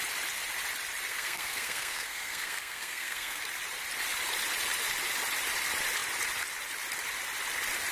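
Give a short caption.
Dense, continuous splashing and churning of water from a mass of hybrid magur catfish thrashing at the pond surface while feeding on pellet feed, heard as a steady rushing of water.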